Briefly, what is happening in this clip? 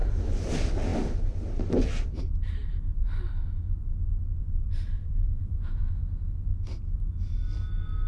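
A young woman gasping and breathing hard.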